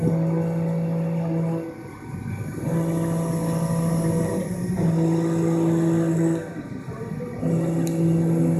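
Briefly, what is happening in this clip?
Vertical milling machine cutting a round metal part under flood coolant.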